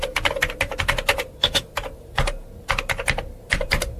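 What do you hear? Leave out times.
Typing on an Apple MacBook laptop keyboard.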